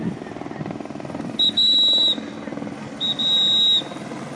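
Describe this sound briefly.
A whistle blown in short, shrill blasts.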